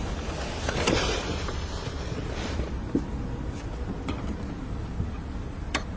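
A low steady background hum with a few light clicks and one louder knock about a second in.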